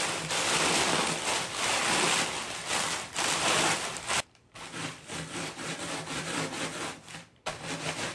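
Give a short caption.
Saltine crackers being crushed inside a plastic zip-top bag: first squeezed by hand with loud crinkling and crunching of bag and crackers.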